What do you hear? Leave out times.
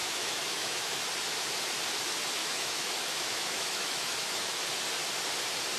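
Small waterfall spilling over rock ledges into a pool.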